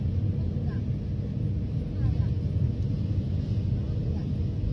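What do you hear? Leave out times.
Steady low rumble of a vehicle's engine and road noise, heard from inside the cabin while driving.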